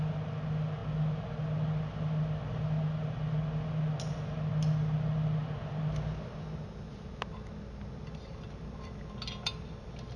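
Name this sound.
electric motor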